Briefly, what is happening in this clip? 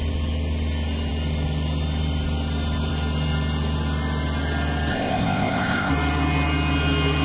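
Kubota BX23S sub-compact tractor's three-cylinder diesel engine running steadily as it drives along dragging its lowered loader bucket over loose dirt.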